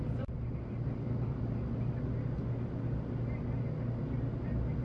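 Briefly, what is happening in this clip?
A steady low hum and rumble.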